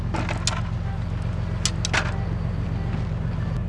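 A steady low mechanical drone, like an engine running, with a fine, even pulsing. Two brief clusters of sharp clicks sound over it, one early and one about halfway through.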